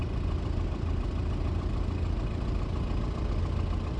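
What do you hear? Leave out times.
Vehicle engine running steadily with a low drone, with a few short clicks or knocks scattered through.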